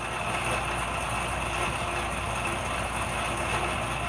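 A steady mechanical hum with hiss.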